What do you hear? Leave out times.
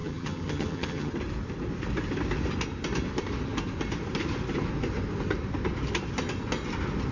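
Freight train boxcars rolling past at close range: a steady rumble with rapid wheel clicks over the rail joints.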